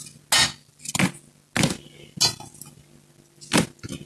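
Pieces of cut bell pepper dropped one by one onto cucumbers in a plastic fermenting bucket: about five short knocks, four in quick succession and one more near the end, over a faint low hum.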